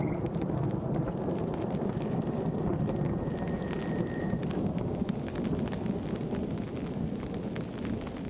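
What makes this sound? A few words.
thunder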